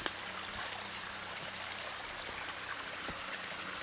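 Insect chorus in the forest: a steady, high-pitched drone that wavers regularly, a little more than once a second, with a few faint ticks.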